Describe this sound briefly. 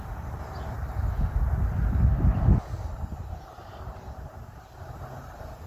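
Wind buffeting an outdoor microphone.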